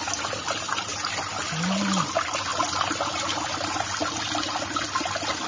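Small waterfall pouring and splashing steadily into a shallow stone pool.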